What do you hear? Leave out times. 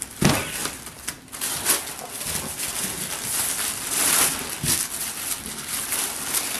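Tissue paper rustling and crinkling as it is pressed down and handled, in irregular swishes.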